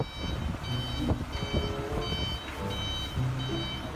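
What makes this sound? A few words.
reversing alarm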